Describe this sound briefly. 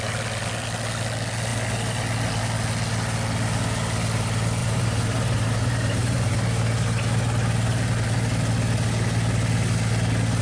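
New Idea 705 Uni System power unit with a Uni Chopper forage harvester, its engine running steadily under load while the chopper cuts corn silage. A steady engine drone sits under the noise of the cutting.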